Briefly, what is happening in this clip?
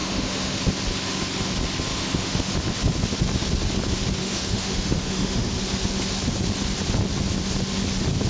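1997 SeaSwirl cabin cruiser under way, its Volvo Penta 5.7L V8 running steadily with a constant low hum, mixed with wind buffeting the microphone.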